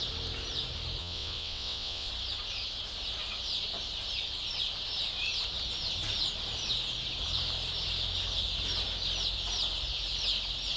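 A large flock of young Aseel and country-breed (nattu kozhi) chicks peeping together: a dense, continuous chorus of high, short falling cheeps, with a steady low rumble underneath.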